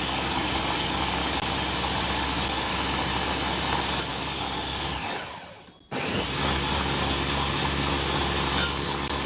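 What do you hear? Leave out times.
Countertop blender with a press-down motor head running steadily as it blends yogurt, mango and water into a lassi.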